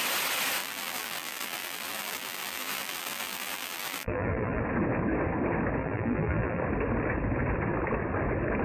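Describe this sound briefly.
Water of a small waterfall rushing over rock ledges.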